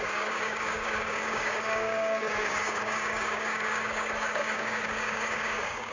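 Panasonic immersion (stick) blender running steadily in a stainless steel beaker, puréeing cooked artichokes into a cream; the motor stops near the end.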